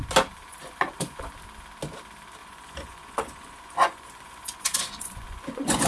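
Scattered light clicks and taps as fabric is handled at a computerized sewing machine. About five and a half seconds in, the machine starts and runs at a steady, even stitching rhythm, sewing a wide zigzag stitch.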